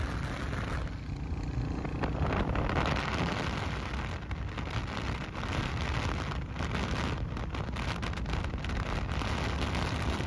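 Wind rushing and buffeting over the microphone of a motorcycle riding along the road at speed, with road and vehicle noise mixed in.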